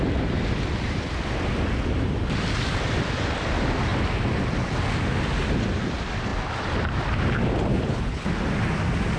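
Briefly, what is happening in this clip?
Ocean surf washing and breaking against the jetty rocks, with wind buffeting the microphone in a steady low rumble.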